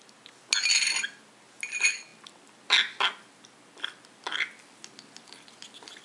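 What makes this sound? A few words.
parrot chick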